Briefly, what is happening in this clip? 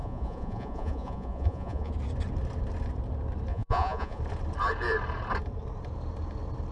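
Steady low drone of a Volvo 670 semi truck's engine and tyres, heard inside the cab while cruising.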